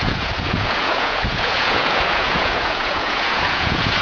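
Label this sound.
wind and surf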